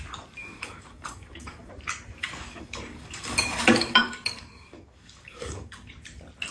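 Metal spoons and chopsticks clicking and scraping against ceramic bowls during a meal, mixed with the wet sounds of eating noodles and broth. The clicks come irregularly, with a louder cluster a little past halfway.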